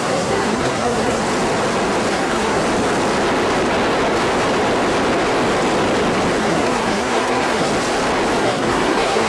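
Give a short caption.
Sea surf washing against a rocky shoreline: a loud, steady rush of water noise with no separate breakers standing out, a little softer in the later part.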